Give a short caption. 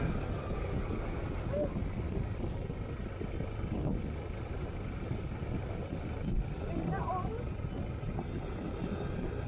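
Motor scooter's engine running steadily at road speed, with wind noise on the microphone.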